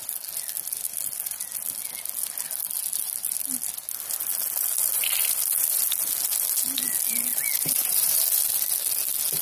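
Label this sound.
frying oil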